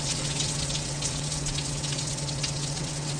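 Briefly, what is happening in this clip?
Soft-wash sprayer hissing as cleaning solution is sprayed onto clay barrel roof tiles.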